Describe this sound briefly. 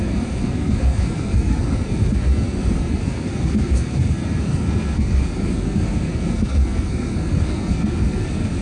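Car cabin noise while driving on a wet road in the rain: a steady low rumble of tyres on wet pavement, with rain hitting the car and many short thumps.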